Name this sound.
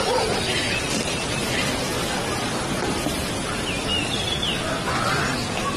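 bird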